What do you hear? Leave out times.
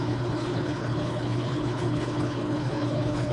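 Steady mechanical hum of reef aquarium equipment: a low constant tone with fainter higher tones over a light hiss, unchanging throughout.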